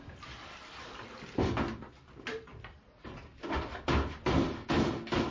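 Sheep feeding and jostling at a galvanised metal feed trough: a rushing rustle at first, then a run of irregular knocks and rustles, coming thicker near the end.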